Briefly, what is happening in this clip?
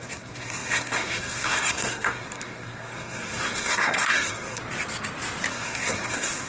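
Paper pages of a large softcover book being turned by hand: scattered rustles and soft flicks.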